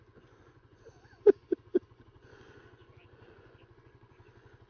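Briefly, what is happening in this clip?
A motorbike engine idling steadily.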